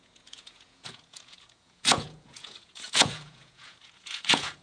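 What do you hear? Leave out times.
Kitchen knife cutting carrot and komatsuna on a cutting board.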